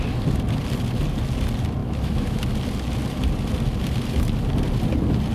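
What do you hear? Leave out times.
Heavy downpour in strong wind: a dense, steady rush of rain with a heavy low rumble and many sharp raindrop ticks.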